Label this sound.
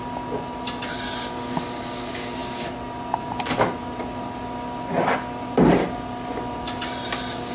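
ultrasonic welder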